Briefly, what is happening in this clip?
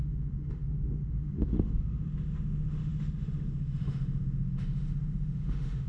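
Steady low rumble with scattered footsteps and small knocks.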